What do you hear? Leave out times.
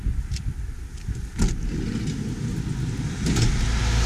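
A road vehicle passing by.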